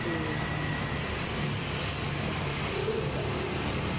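Steady motor-vehicle noise: car engine and road traffic running without a break.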